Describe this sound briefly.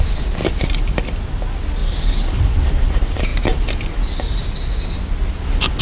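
Swiss Army knife awl punching small jet holes into the thin aluminium of a drink can: scattered small clicks and short scratchy scrapes as the point goes through the metal.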